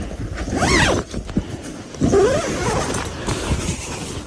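Zipper of a pop-up ice fishing shelter's door being run open, with the shelter's fabric rustling. Two short voice-like gliding sounds come about a second and about two and a half seconds in.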